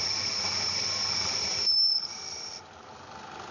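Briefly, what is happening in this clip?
Lathe boring bar cutting the bore of an aluminium die-holder blank, giving a steady high-pitched squeal on each pass.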